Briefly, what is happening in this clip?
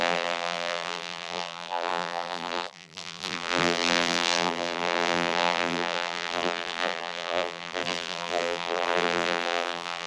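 Springer spaniels running and swimming through shallow water, a continuous splashing and sloshing.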